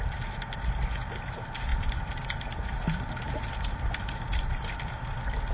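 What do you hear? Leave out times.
Underwater sound through a GoPro's waterproof housing.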